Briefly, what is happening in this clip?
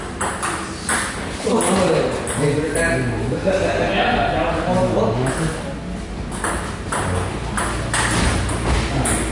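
Table tennis ball clicking off paddles and the table during doubles rallies, a string of sharp light knocks.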